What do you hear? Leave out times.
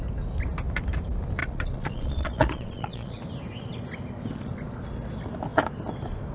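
Small songbirds chirping and singing, with short high chirps repeating over and over, mixed with scattered sharp clicks and taps.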